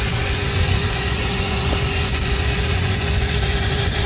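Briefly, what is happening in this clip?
Steady machine hum of a running motor: two constant tones over a low rumble, unchanging throughout.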